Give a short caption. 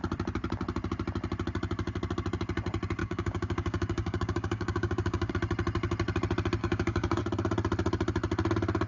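ATV engine running steadily.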